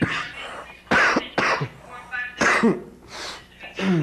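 A man coughing repeatedly into a tissue, about five harsh coughs spread over a few seconds, some voiced. It is portrayed as the persistent cough of a patient with active tuberculosis.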